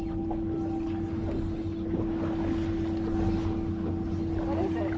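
Boat engine idling: a steady low rumble with a constant hum that does not change.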